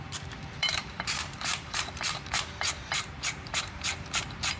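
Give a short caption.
Hand socket ratchet clicking as it turns the nut on a coil-over strut's top mount: a few scattered clicks.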